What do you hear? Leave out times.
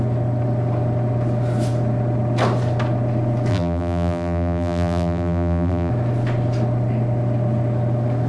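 Steady low room hum with a fainter steady tone above it, under faint light knocks and rustles of poster boards being swapped on a wooden easel.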